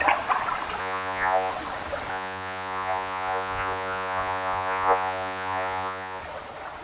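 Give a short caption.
Shallow rocky stream running and trickling over stones, with a few sharper splashes.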